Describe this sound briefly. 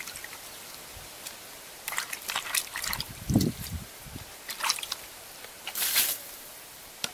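A hand sloshing and rubbing produce in a plastic basin of water: irregular small splashes and drips.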